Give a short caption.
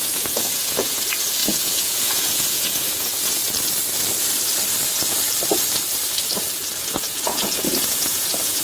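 Kebab skewers and sliced onions sizzling on a metal tray over a campfire: a steady loud hiss with scattered pops.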